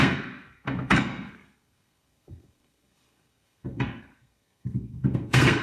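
Dumbbells being set down onto a metal dumbbell rack: sharp clanks with a short ring. There are single clanks near the start and about a second in, another at about four seconds, and a quick run of them near the end.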